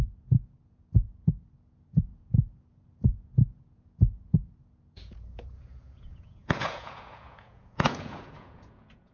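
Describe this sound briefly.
Springfield Armory Saint Victor AR-15 rifle firing single shots.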